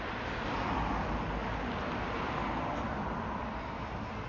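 Road traffic noise: a vehicle passes close by, swelling about a second in and then easing, over a steady low rumble.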